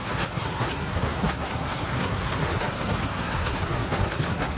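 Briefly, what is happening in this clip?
Hail pelting down, a dense clatter of many small hailstone impacts over a steady rushing noise with a low rumble beneath.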